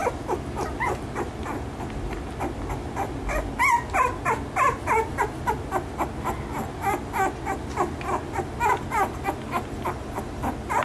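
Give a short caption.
Newborn American Bully puppies whimpering and squeaking. Runs of short, high squeaks come and go.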